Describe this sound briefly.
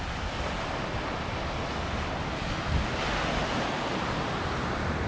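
Small Lake Huron waves breaking and washing up a pebble beach.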